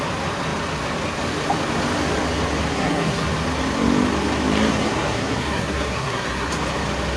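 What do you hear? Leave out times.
Steady low rumble of road traffic.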